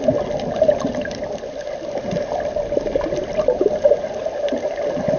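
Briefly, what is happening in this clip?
Underwater sound through a camera housing.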